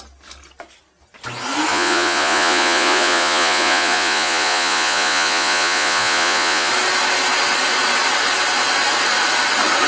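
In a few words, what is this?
wet-dry vacuum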